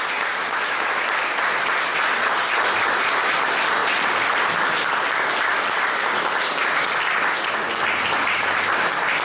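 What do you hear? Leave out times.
Audience applauding: a long, steady round of dense clapping with no let-up.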